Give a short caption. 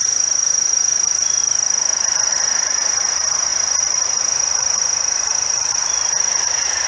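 Insects trilling in a steady, unbroken high-pitched chorus.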